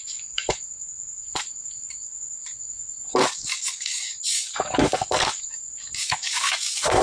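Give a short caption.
Paper pages of a printed question booklet being turned and handled.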